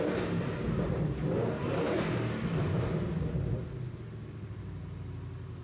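Roush TVS 2650-supercharged 5.0 L Coyote V8 with long-tube headers, revved in two blips about two seconds apart, then settling back to a quieter steady run.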